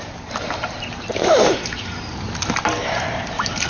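Long wooden paddle stirring a big metal pot of thick chili, with scattered short knocks and scrapes of wood against the pot and through the mix.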